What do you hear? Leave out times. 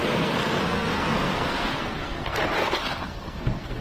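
Small surf waves breaking and washing up the beach.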